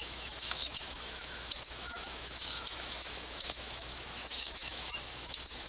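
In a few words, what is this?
hummingbird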